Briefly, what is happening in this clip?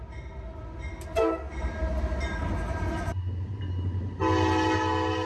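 Locomotive air horn sounding a horn salute: several short blasts.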